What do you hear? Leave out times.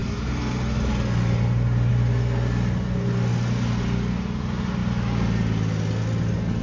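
1988 Case 1835C skid steer's three-cylinder diesel engine running steadily as the machine drives and maneuvers.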